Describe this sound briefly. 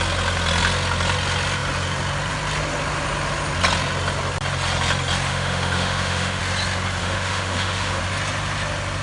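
Small crawler bulldozer's diesel engine running steadily under load while it pushes soil and rocks, with a few sharp metallic knocks from the tracks and blade.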